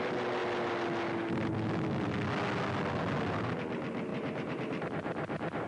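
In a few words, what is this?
anti-aircraft gun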